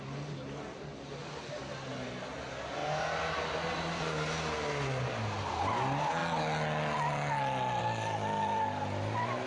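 Classic Mini's four-cylinder engine revving up and down as the car is driven hard through tight turns, the revs dropping and climbing again about halfway. Tyres squeal through the second half.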